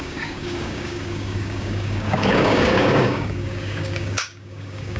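Washing machine starting up with a steady electric hum. A rustling knock comes about two and a half seconds in, and a sharp click comes near the end.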